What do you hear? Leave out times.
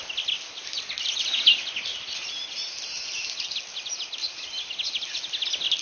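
A flock of small songbirds at a feeder chirping and twittering continuously, high and busy, with many small clicks and ticks mixed in.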